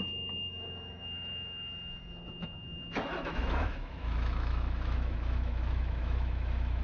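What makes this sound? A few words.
truck engine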